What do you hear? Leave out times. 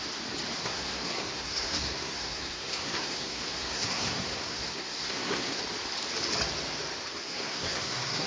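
Continuous splashing and churning water from a swimmer's arm strokes and kicks in an indoor pool, over a steady hiss of pool-hall noise.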